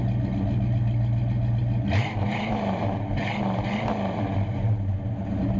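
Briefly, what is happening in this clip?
Oldsmobile 455 V8 running just after being started, heard from under the hood with a dense mechanical hiss and clatter.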